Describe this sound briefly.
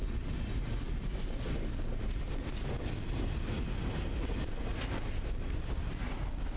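Double-stack intermodal container train's well cars rolling past: a steady, loud rumble of steel wheels on rail, with scattered clicks.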